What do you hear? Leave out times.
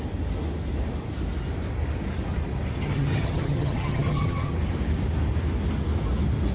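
Freight cars (covered hoppers, boxcars and tank cars) rolling steadily past close by, a heavy low rumble with wheels clattering over the rail joints.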